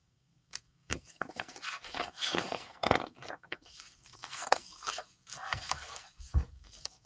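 Paper pages of a picture book rustling and flapping as the book is handled and leafed through, in short irregular crackles with a soft low thump about six and a half seconds in.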